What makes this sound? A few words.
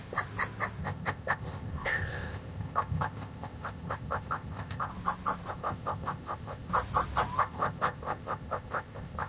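pencil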